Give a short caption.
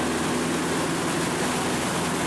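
Kubota tractor's diesel engine running under load as it pulls steel cage wheels and a levelling board through a flooded rice paddy.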